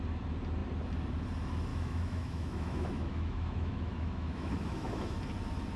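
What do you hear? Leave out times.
A semi-truck's diesel engine running with a deep, pulsing rumble as the rig creeps along pulling an empty flatbed trailer.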